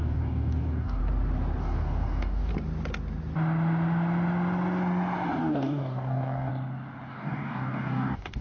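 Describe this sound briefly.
Car engine running while driving, heard from inside the cabin as a steady low hum, with a few abrupt cuts.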